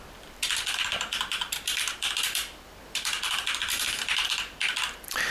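Typing on a computer keyboard: rapid keystrokes in two runs with a short pause about two and a half seconds in, then a single sharper click near the end.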